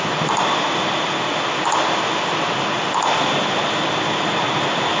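Four faint computer mouse clicks, roughly one and a half seconds apart, over a near-silent room hiss.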